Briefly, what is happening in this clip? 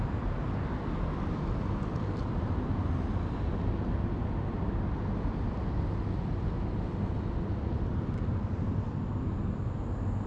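City street traffic noise.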